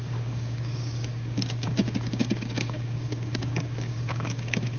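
Quick light clicks and taps of hands and fingers working at the plastic dashboard trim around the centre display, coming in clusters from about one and a half seconds in, over a steady low hum.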